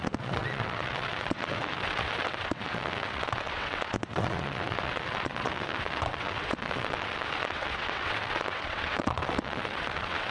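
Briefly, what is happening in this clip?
Fireworks display going off.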